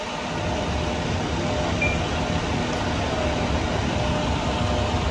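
Steady low rumble of idling vehicle engines and street noise.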